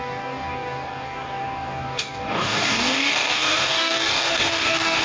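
NutriBullet blender motor starting about two and a half seconds in, its pitch rising briefly as it spins up and then running steadily, blending chunks of pineapple and mango with water. Before it starts there is a steady hum and a single click.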